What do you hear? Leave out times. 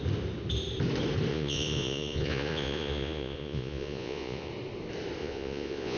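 Squash rally: the rubber ball cracking off rackets and the court walls at an irregular pace, with short high squeaks of court shoes on the wooden floor, echoing in the enclosed court.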